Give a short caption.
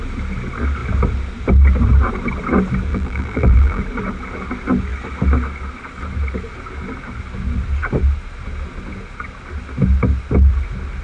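A wooden drift boat being rowed through whitewater: the rushing of the river around the hull, with irregular knocks and heavy thumps from the boat and its oars as water slaps the hull and the oars work.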